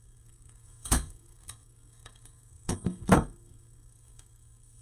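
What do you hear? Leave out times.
Handling of stiff poly burlap and mesh petals as they are worked into a wreath frame.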